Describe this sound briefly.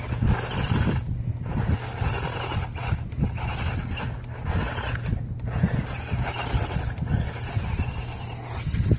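Redcat Sumo 1/24 scale RC monster truck's small electric motor and gears whining as it drives, cutting out briefly several times as the throttle is let off.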